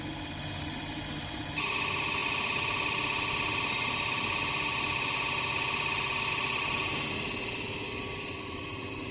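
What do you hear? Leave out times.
CR919 common rail injector test bench running a six-injector test: a steady machine hum and whine from the bench's drive motor and high-pressure pump, with several steady tones.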